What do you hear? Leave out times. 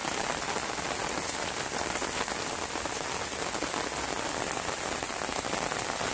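Heavy rain pouring down steadily, an even, constant hiss of the downpour.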